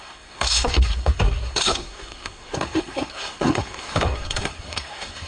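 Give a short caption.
Pieces of dry firewood knocking and clattering together as they are handled.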